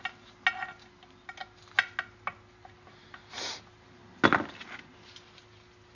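Pliers and hand tools clicking and clinking against steel cotter pins and clutch dogs inside a cast-iron tractor clutch pulley while the pins are worked out, with one louder clank about four and a half seconds in.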